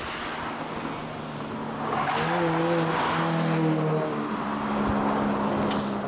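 A car driving past at speed through a bend: its engine and tyre noise build up, are loudest about two and a half to three and a half seconds in as it passes, then fade slowly as it pulls away.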